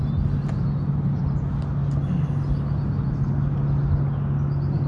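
Steady outdoor ambience: a constant low hum over a wide rushing noise, with faint bird chirps now and then.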